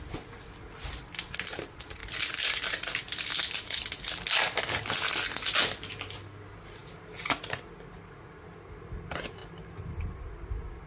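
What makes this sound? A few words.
foil wrapper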